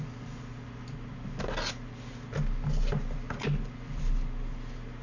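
Trading cards in plastic sleeves and holders being handled and set down on a table: a short rustle, then a few light plastic clacks, over a steady low hum.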